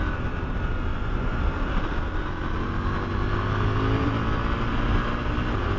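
KTM 990 Duke parallel-twin motorcycle engine running while riding at a fairly steady speed, its faint hum almost buried under a heavy, steady rush of wind and road noise.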